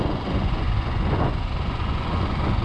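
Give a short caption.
Motorcycle engine running steadily while riding along a dirt road.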